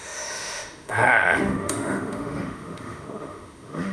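Wordless vocal sounds and breathing from a man signing: a loud voiced sound about a second in that fades over the next two seconds, with a sharp click partway through.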